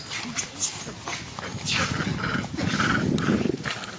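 Macaques giving short, squeaky calls, with a couple of clearer cries in the second half over a dense rustling noise.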